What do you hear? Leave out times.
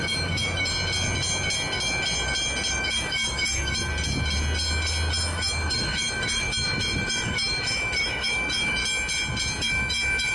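Two Westinghouse Hybrid level-crossing bells ringing continuously with rapid, even strikes, as programmed to sound until the boom gates rise.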